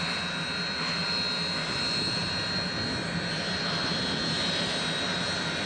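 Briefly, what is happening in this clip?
Union Pacific 844's steam-hauled passenger train rolling slowly past: a steady rumble and hiss.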